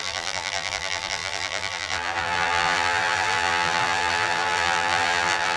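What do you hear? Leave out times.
Mechanical cam-driven fancy-stitch sewing machine running with a rapid, even clatter.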